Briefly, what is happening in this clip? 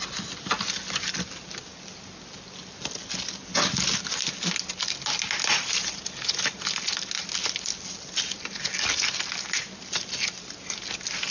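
Slime with crumbled eyeshadow powder mixed in, kneaded and squeezed by hand: a run of small, sharp sticky clicks and crackling pops.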